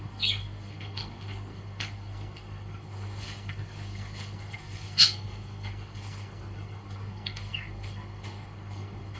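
Pet budgerigars making a few short, sharp chirps and clicks, the loudest about five seconds in, over a steady low hum.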